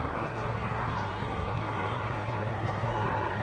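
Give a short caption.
Class 37 diesel locomotive's English Electric V12 engine running out of sight: a steady low engine note with a high turbocharger whistle.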